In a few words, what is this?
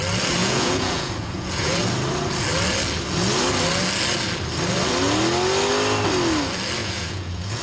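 car engine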